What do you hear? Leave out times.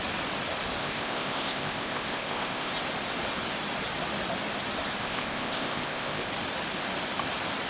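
Steady, even hiss of noise with a few faint short ticks scattered through it.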